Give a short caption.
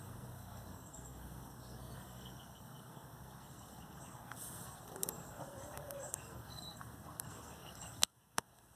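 Backyard chickens clucking softly, with a few faint high chirps, over a steady low rumble.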